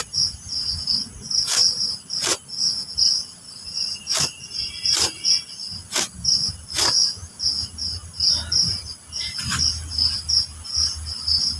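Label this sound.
towel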